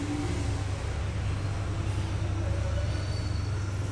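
A steady low mechanical hum with no distinct events.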